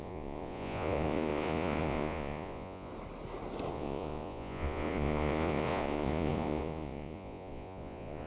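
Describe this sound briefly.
Small Black Sea surf washing up a sandy beach.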